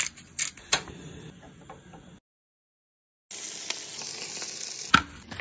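Three sharp metal clacks as the hot sandwich press is handled, then, after a short break of dead silence, bacon sizzling in the closed press over a gas flame with a steady hiss, cut off by one loud sharp clack near the end.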